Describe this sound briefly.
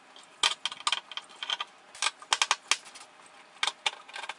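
Screwdriver and small screws clicking and clinking against the metal backplate and circuit board of an LCD panel while the T-con board is unscrewed: many sharp, irregular clicks and taps.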